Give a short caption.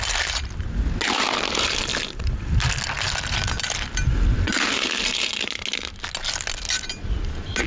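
Cooked river clams clattering and clinking against each other and a metal ladle as they are scooped from a steel pan and tipped onto a plate, in several long bouts with short pauses between.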